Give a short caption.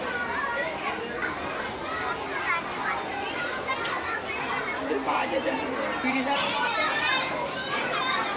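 Many children talking at once, a steady hubbub of overlapping young voices with no single speaker standing out.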